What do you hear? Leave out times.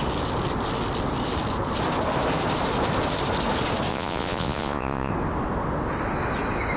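A brush scrubbed rapidly back and forth across a fine wire-mesh strainer, spattering red food colouring onto a steamed peach bun. Three bouts of quick scratchy strokes.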